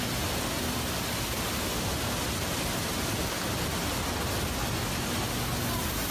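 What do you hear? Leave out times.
Hurricane wind and driving rain: a steady, dense rush of noise that does not let up.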